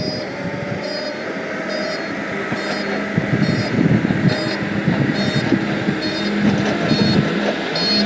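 Escorts TRX15 pick-and-carry crane running as it drives on dirt, its Tata diesel engine running steadily under a warning beeper that sounds about once a second. The sound cuts off suddenly near the end.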